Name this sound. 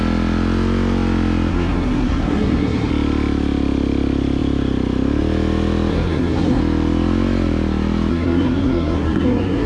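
motorcycle engine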